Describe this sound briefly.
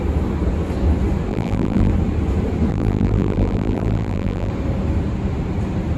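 Berlin U-Bahn F90 train with three-phase AC drive, heard from inside the car as it runs along the track: a steady, continuous low rumble of wheels and running gear.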